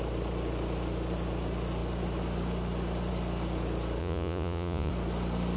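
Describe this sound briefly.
Small gasoline engine of a Woodland Mills HM126 portable bandsaw mill running steadily.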